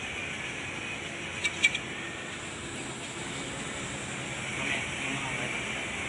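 Steady workshop background noise, with two sharp clicks close together about one and a half seconds in.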